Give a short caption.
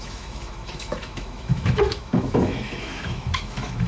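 Metal spatula and ladle scraping and clanking irregularly against a large wok as rice noodles are tossed with soy sauce.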